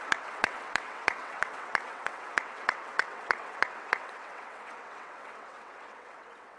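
An auditorium audience applauding, with one person's claps close to the microphone standing out at about three a second. The close claps stop about four seconds in, and the rest of the applause dies away near the end.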